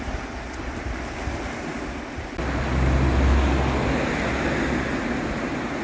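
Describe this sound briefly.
Small sea waves washing against a rocky, pebbly shore, with wind on the microphone.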